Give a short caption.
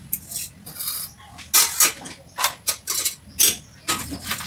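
Metal kitchen utensils and steel dishes clinking and clattering as a plate of rice and curry is dished up, in an irregular string of sharp clinks and knocks.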